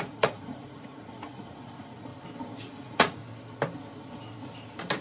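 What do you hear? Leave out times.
Clear plastic food storage canisters knocking and clacking as they are set down and pushed into place on a cupboard shelf.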